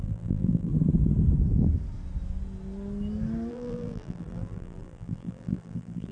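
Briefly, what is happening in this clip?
Wind buffeting the microphone.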